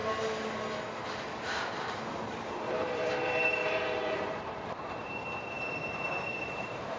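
Double-stack intermodal freight train's well cars rolling past with a continuous wheel-on-rail rumble. Held squealing tones from the wheels come and go over it, a thin high squeal about three and a half seconds in and again near the end.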